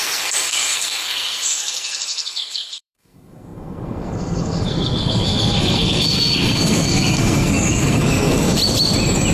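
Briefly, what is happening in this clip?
Small birds chirping over a steady outdoor background noise.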